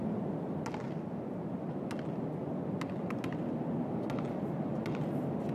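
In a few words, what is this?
basketball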